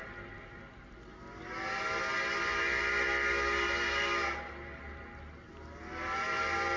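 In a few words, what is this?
steam whistle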